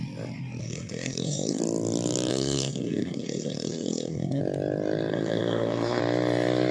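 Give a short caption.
Trail motorcycle engines revving and labouring through a rice paddy, one bike loaded with sacks of harvested rice; the engine note rises and falls.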